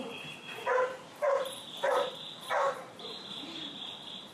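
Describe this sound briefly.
A dog barking in short runs of several quick barks, with pauses between runs.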